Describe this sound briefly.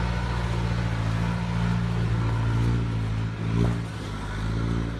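Land Rover 110 Perentie RFSV's Isuzu four-cylinder diesel engine working at low revs under load as it crawls up a rutted track.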